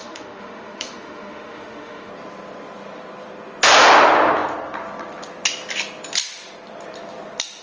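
A single .45 ACP shot from a Korth PRS pistol, loud and sharp with a long echoing decay in a small indoor range, about four seconds in, after a few faint handling clicks. Several metallic clinks and clacks follow over the next few seconds, and the sound cuts off suddenly near the end.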